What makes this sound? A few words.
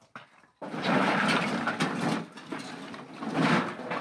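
vehicle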